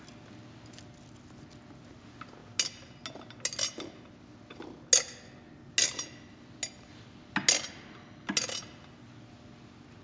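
Metal thurible (censer) clinking on its chains as it is swung to incense the Gospel book before the reading: about seven sharp clinks, roughly a second apart.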